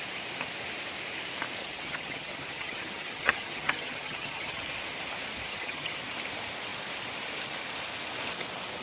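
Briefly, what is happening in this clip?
Shallow river water running over rocks, a steady rush.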